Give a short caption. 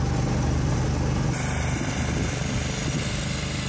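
Engine running steadily with a strong low hum.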